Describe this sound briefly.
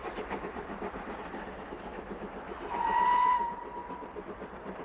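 Stanier 8F steam locomotive 48624 working a goods train past at close range.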